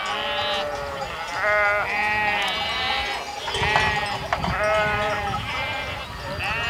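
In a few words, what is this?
sheep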